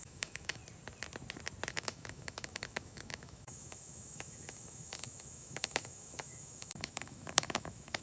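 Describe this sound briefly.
Wood campfire of dry sticks crackling.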